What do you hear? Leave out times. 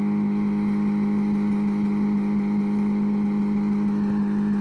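Burnout in a BMW E36 with the 1.8-litre four-cylinder engine, done to finish off worn tyres.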